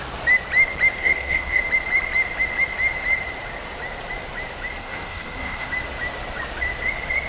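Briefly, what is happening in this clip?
Steady rushing hiss with a low rumble, wind on the nest-camera microphone.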